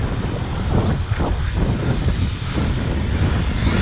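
Steady low rumble of wind buffeting the microphone while cycling along a street, with car traffic running alongside.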